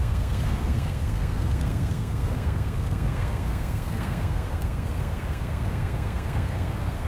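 Deep, continuous rumble of an erupting volcanic vent, with a few faint rougher surges now and then.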